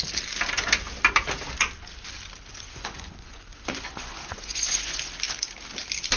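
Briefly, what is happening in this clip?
Rustling and handling noise of clothing and a bag against a body-worn action camera as the wearer walks.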